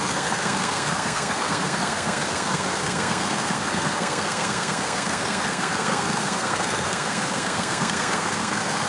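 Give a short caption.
Partly frozen river flowing steadily, an even, unbroken rush of running water.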